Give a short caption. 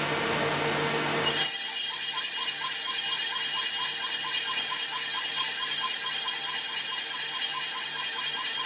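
Lathe hard-turning hardened steel with an indexable insert.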